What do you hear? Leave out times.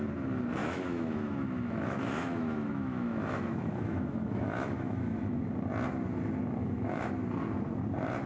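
Several small race motorcycles running in a queue, their engines revved up and down as riders blip the throttles.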